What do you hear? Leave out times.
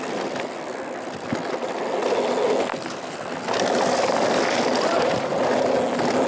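Mountain bike rolling fast down a dirt downhill trail, heard from the bike-mounted action camera: tyre noise over dirt and rocks with rattling from the bike. The noise surges louder and drops back several times.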